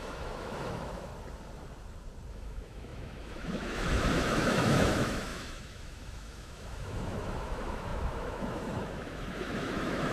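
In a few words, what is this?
sea waves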